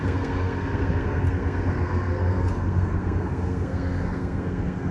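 Distant engine running with a steady low hum, with a few faint light ticks over it.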